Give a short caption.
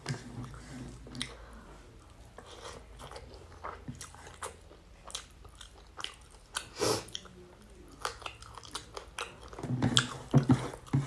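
Close-up eating sounds: a person chewing and smacking on rice and fish curry, with fingers mixing and scraping the food on a ceramic plate.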